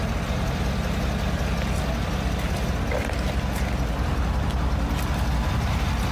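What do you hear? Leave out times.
Steady low rumble with a few faint, scattered clicks.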